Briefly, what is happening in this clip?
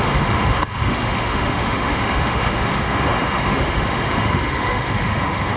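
Riding noise from a Yamaha R15 sport motorcycle on a wet road.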